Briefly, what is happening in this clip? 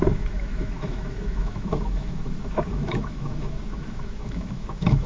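Water lapping and sloshing against a small wooden outrigger boat's hull, with wind rumbling on the microphone and a few short knocks scattered through.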